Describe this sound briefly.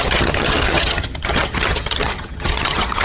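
Plastic potato chip bag being pulled open and handled.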